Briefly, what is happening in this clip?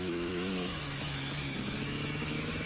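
KTM 250 SX two-stroke motocross engine being ridden hard, recorded on board.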